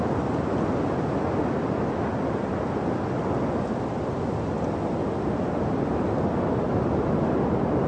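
Steady rushing noise from a moving bike ride on a gravel path: wind buffeting the microphone, mixed with tyres rolling over gravel, with no break or change.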